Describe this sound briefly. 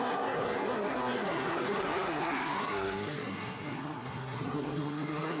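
A pack of dirt-track stock car engines racing past, loud and continuous, with several engine notes overlapping and rising and falling in pitch as the cars go round.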